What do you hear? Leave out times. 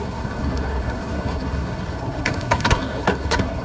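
Handling noise on a fishing boat as a fish is netted over the side.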